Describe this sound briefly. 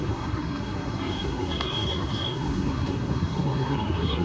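Steady low rumble of roadside traffic.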